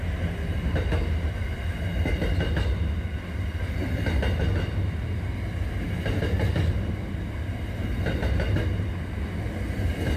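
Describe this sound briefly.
Container freight train passing close at speed: a steady low rumble of the wagons.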